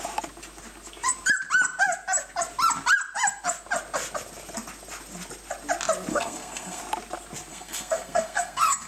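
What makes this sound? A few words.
puppy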